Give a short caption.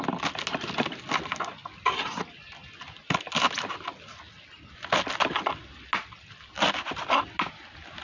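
A kitchen knife chopping chard stalks and leaves on a wooden cutting board, in runs of quick strokes, one run of about a dozen fast strokes.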